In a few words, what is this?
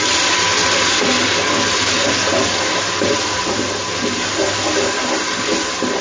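sizzling pot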